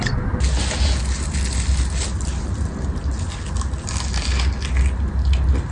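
Plastic cling wrap crinkling and tearing as it is peeled off a folded rice ball (onigiri): soft rustles and small crackles, starting about half a second in over a low hum.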